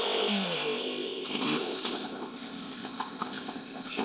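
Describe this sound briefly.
Massey Ferguson 231S tractor's diesel engine under load while pushing brush with the box blade.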